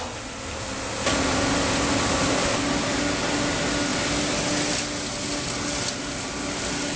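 Vacuum excavator truck running, drawing debris up through its wide suction hose out of the excavation: a steady loud rush with a droning hum, stepping up louder about a second in.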